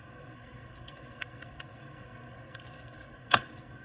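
Steel automatic-transmission clutch parts being handled on a workbench: a few faint light ticks and one sharp metallic clack about three and a half seconds in.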